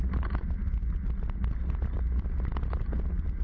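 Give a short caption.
Heavy wind rumble on the microphone of a camera mounted on a mountain bike's seatpost as the bike rolls down a paved road, with knobby-tyre noise on the tarmac and scattered clicks and rattles.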